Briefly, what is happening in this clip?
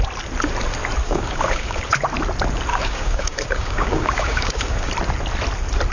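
Sea kayak being paddled through calm sea water: irregular splashes and drips from the paddle and water lapping along the hull, over a steady low rumble of wind on the microphone.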